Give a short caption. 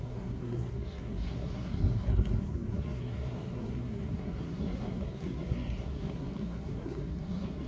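A steady low mechanical hum, as of a motor or engine running.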